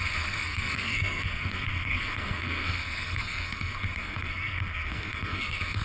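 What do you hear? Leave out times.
Skis sliding over snow, a swishing hiss that swells and fades with each turn, mixed with wind on the microphone and scattered small clicks and knocks.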